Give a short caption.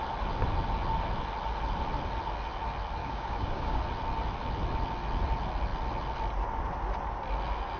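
Wind rumbling on the microphone and tyre and road noise from a road bike being ridden, with a thin steady high tone underneath.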